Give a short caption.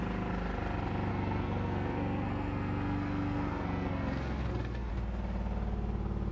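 1987 Chevrolet pickup engine, freshly started after sitting, running fast with the throttle held open.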